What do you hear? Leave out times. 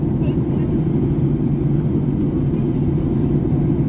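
Steady cabin noise of a Ryanair Boeing 737 in flight, heard at a window seat: an even, deep rumble of jet engines and airflow.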